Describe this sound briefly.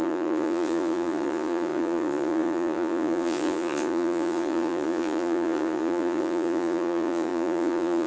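JR 103 series electric train standing at a station before departure: a steady electrical hum from its running auxiliary equipment, one strong unchanging pitch with fainter overtones, with a few faint clicks.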